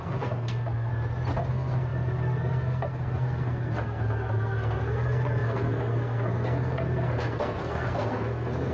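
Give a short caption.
Caterpillar D8R crawler bulldozer working in snow: its diesel engine running steadily under load, the engine note stepping up and down a couple of times, with the clanking and squeaking of its steel tracks over it.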